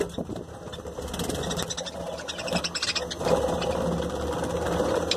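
Budgerigars chattering in a cage, with bursts of fast, buzzy clicking warble over a steady low hum.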